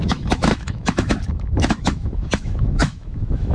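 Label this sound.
shotgun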